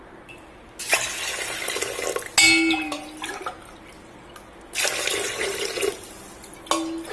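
Water poured into a metal cooking pot over rice, shallots and garlic, in two pours, each ending with a sharp metallic clank that rings briefly.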